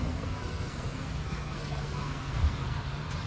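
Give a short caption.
Outdoor ambience.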